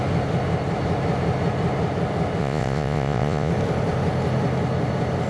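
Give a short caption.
Diesel-hauled freight train running, a steady heavy sound with a low engine tone under it.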